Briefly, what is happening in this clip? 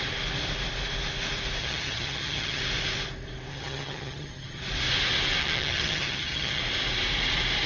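Sport motorcycle engine running at a steady cruise under a heavy rush of wind on the microphone.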